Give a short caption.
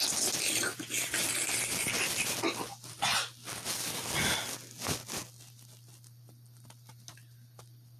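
Handling noise on a phone's microphone: rustling, rubbing and knocks as the phone is moved about.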